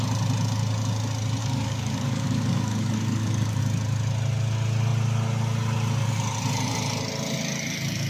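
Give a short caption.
Petrol engine of a remote-controlled tracked mower running steadily as the machine pushes snow with its front blade, growing louder at times. A rougher scraping hiss of snow against the blade comes and goes.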